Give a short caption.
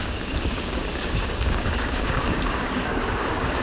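Wind rushing and buffeting over the microphone of a camera carried on a mountain bike at speed, over a low rumble from the bike rolling on a dirt trail.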